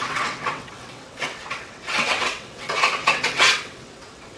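Cosmetic packaging being handled: a cardboard lip kit box opened and lip pencils pulled out of it, making a series of short clicks and rustles.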